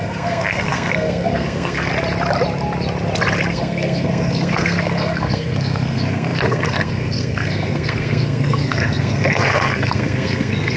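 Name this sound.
wading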